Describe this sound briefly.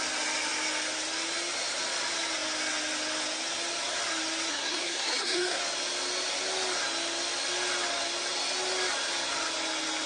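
Two electric high-speed stainless-steel grain mills grinding grain and almonds, their motors running together with a loud, slightly wavering whine.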